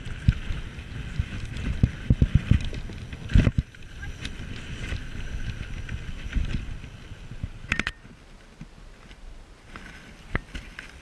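Full-suspension mountain bike (Specialized Enduro) riding fast down a dirt trail: rumble of tyres over the ground with repeated sharp knocks and rattles from the bike over bumps, plus wind on the microphone. A little after halfway it cuts off to a much quieter background with a few faint ticks.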